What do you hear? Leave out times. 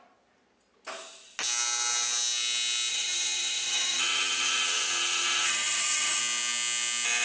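AC TIG welding arc on aluminum: after a couple of faint knocks.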